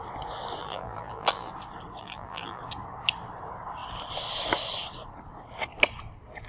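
Close-miked eating sounds from a person biting and chewing a piece of food held in her fingers. There are several sharp crisp clicks, the loudest about one and a half, three and five and a half seconds in, and two longer hissy crunching stretches around a half and four and a half seconds in.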